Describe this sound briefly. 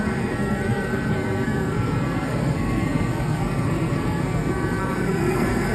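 Portable forced-air torpedo-style space heater running: a steady rush of fan and burner with a faint steady high hum over it.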